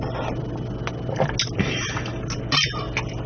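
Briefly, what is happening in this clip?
A metal spoon clinking and scraping against a stainless steel bowl in a series of light, scattered clicks, with a few brief eating and sipping sounds between them.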